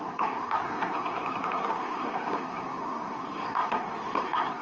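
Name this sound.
table tennis ball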